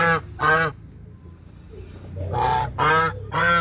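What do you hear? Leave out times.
Chinese geese honking.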